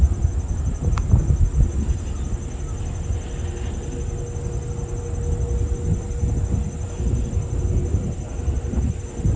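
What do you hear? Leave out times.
Steady, high-pitched trilling chorus of crickets, over a low rumble from an EMD GP9R diesel locomotive creeping toward the listener at a distance.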